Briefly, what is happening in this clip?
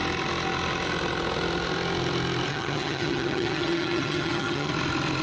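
Kobalt cordless reciprocating saw running steadily, its blade cutting through plywood to trim off excess gusset; the motor's pitch wavers slightly as the blade loads.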